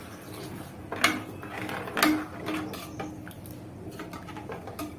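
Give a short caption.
Metal ladle stirring thick cooked lentils in an open metal pressure cooker, knocking and scraping against the pot's sides and rim.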